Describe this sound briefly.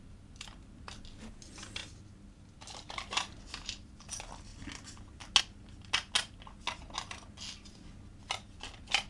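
3D-printed plastic puzzle box and a small plastic pin being handled: scattered, irregular light clicks, taps and scrapes of plastic parts sliding and knocking against each other, with a few sharper clicks.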